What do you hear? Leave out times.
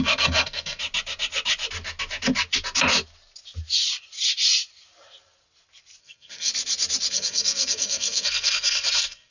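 An M1 Garand bayonet grip panel rubbed back and forth on sandpaper laid over a glass plate, being sanded flat: quick, evenly repeated scraping strokes in two spells.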